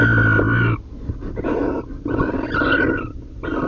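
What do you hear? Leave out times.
Barn owls giving harsh, rasping screeches and hisses while fighting over a nest box, in about five long calls with short gaps, the first and last the loudest. The calls are the alarm and threat sounds of owls defending the box against an intruding male.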